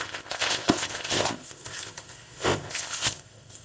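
Foil wrappers of 2023 Panini Select trading-card packs crinkling and tearing as they are handled and ripped open, in a run of irregular crackles.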